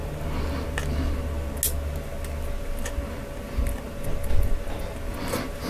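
Handling of a thin aluminium plate and small hand tools on a workbench: a few sharp clicks, one of them bright and distinct about one and a half seconds in. A louder patch of low knocking and rubbing comes about four seconds in.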